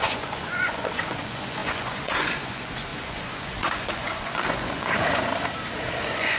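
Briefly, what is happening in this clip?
Madd Gear Pro kick scooter clacking on asphalt as the deck and wheels slap down on trick landings: several sharp clacks.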